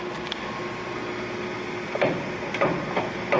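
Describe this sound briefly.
1968 Clausing Colchester 8050 geared-head lathe running with a steady hum.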